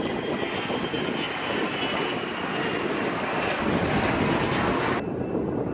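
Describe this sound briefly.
Business jet's twin turbofan engines at takeoff power through the takeoff roll and lift-off: a loud steady rush of engine noise with a thin high whine.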